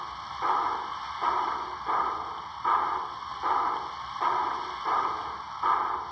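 Broadway Limited Paragon 4 sound system in an HO-scale PRR E6 4-4-2 model steam locomotive playing steam exhaust chuffs at a slow, even beat, about one every three-quarters of a second, over a steady hiss. This is the locomotive's sound at the lowest throttle steps, crawling.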